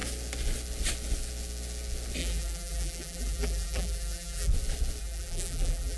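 Steady low electrical hum of room or recording, with a few faint ticks and a single dull low thump about four and a half seconds in.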